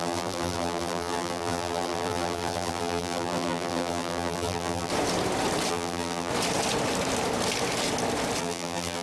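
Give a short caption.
Heavy downpour: rain coming down hard and steady as a dense hiss.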